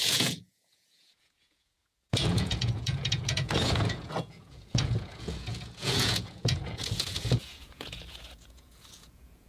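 A paper template is slid briefly over a wooden workbench. After a pause, a rusty leaf-spring pack scrapes and shifts on the bench in a run of rough, irregular rubbing strokes that die down near the end.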